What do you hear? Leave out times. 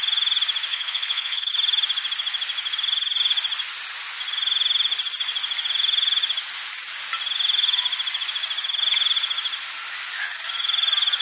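Insects calling in a steady chorus.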